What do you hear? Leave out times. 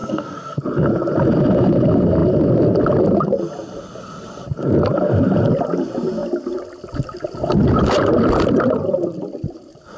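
Scuba regulator exhaust bubbles burbling underwater, close to the microphone, in long stretches with quieter pauses in between as the diver breathes in.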